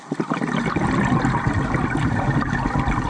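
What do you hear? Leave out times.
A scuba diver breathing through a regulator underwater: long stretches of exhaled bubbles gurgling past the housing alternate with shorter, high hissing inhales. There are about three full breaths.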